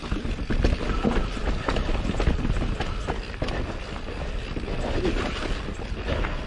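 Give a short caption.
Mountain bike descending a rough dirt trail: tyres rumbling over the ground with frequent rattles and knocks from the bike as it hits rocks and roots.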